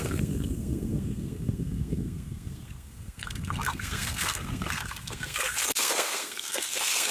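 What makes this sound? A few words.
water splashing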